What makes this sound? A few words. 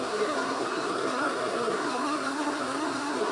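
lathe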